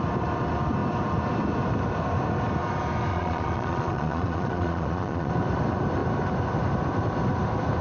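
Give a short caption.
Electric dirt bike riding at a steady cruising speed: the motor and drive's steady whine over dense wind and tyre-on-asphalt noise.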